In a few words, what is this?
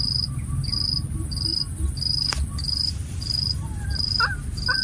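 insect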